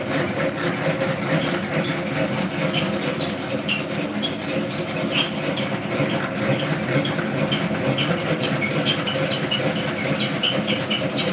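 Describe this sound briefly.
Hand-cranked rotary egg beater whisking pancake batter in a plastic bowl: a steady whirring rattle of the gears and beaters, with small clicks.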